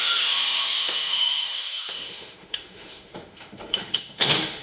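A power tool grinding metal, a steady high whine that stops abruptly about two seconds in. After it come scattered sharp metal clicks and knocks as a stainless chimney pipe and its steel mounting bracket are handled and fitted together, the loudest near the end.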